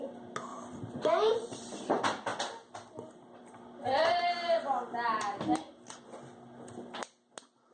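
Wordless vocal sounds from a person's voice, sliding up and down in pitch, with one longer high, arching call about halfway through. Several sharp clicks or slaps sound among them.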